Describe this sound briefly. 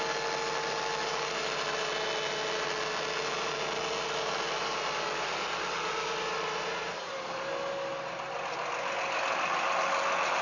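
John Deere 8320 tractor's diesel engine running.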